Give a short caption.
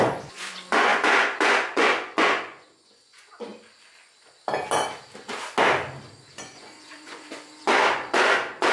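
Hammering.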